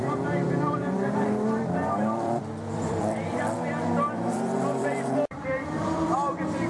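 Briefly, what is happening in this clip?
Several folkrace cars racing together, their engines revving up and down in overlapping rising and falling notes.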